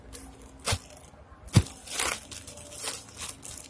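Thin plastic bag crinkling as it is handled, with two sharp knocks: plastic slime jars set down on the table, the louder one just under two seconds in.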